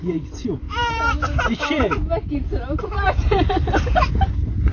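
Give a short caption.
Distressed human voices crying and screaming in a heated quarrel: several long, high-pitched wails that waver up and down.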